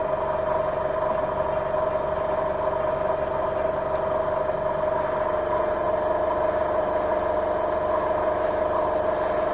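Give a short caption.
Small airbrush compressor running steadily, a constant hum.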